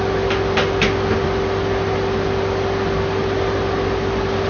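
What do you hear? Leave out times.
Hard plastic clicks and knocks from a non-electric bidet toilet seat being handled and fitted onto a toilet bowl.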